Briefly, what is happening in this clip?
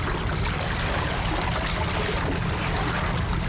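Seawater sloshing and trickling among the concrete tetrapods of a breakwater, a steady wash with no clear rhythm.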